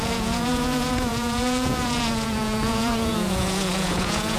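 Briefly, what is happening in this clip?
Multirotor drone's electric motors and propellers buzzing loudly close to the microphone, the pitch rising and falling continuously as the drone holds its position and slowly descends.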